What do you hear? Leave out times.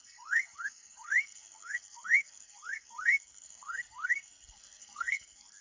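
A frog calling.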